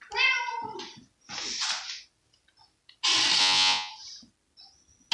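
A cat gives one short meow, followed by rustling and scraping as a plate is set down and moved on the floor, with a sharp clack near the end.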